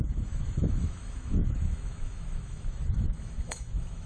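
Wind buffeting the microphone, and near the end a single sharp crack of a driver striking a golf ball off the tee.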